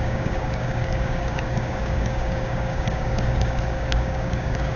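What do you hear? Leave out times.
Steady low electrical-sounding hum with a faint held tone above it, the recording's background noise, broken by scattered faint ticks.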